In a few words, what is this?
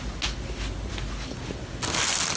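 plastic wrap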